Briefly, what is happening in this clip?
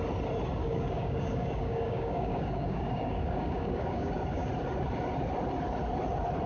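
Washington Metro railcar heard from inside the car while it runs.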